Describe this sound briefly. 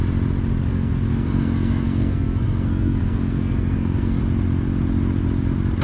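Kawasaki Ninja ZX-10R's inline-four engine heard from the rider's seat, running at a steady, even pitch.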